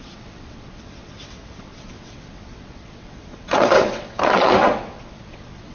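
Two short rustles of packaging being handled, one right after the other a little past the middle, over quiet room tone.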